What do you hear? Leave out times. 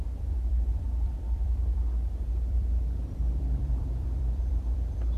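A steady low background rumble that never changes, with no other sound standing out.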